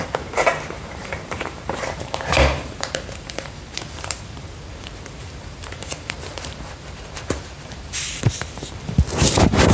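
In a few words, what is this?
tissue paper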